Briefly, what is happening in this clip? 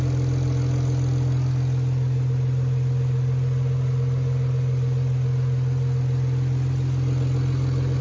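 BMW N54 inline-six, converted to a single turbo on an equal-length manifold with an open dump pipe, idling steadily.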